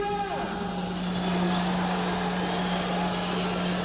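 Live rock-concert recording between songs: a held chord dies away with a falling pitch about half a second in, leaving crowd noise over a steady low amplifier hum.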